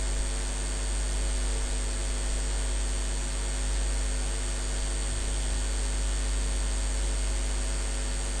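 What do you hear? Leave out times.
Steady low electrical hum with a faint even hiss, unchanging throughout.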